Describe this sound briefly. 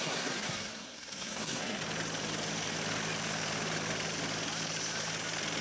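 Bell 412 twin-turbine helicopter running on the ground with its main rotor turning: a steady low rotor and engine drone under a thin, steady high turbine whine.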